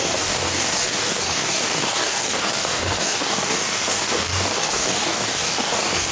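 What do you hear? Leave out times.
Steady rain falling on forest foliage and ground, an even hiss with no let-up.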